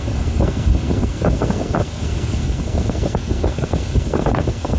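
Wind buffeting a phone's microphone on the open deck of a moving boat: a loud, gusty rumble that surges irregularly.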